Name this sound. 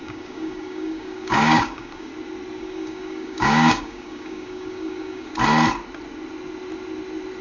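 desoldering pump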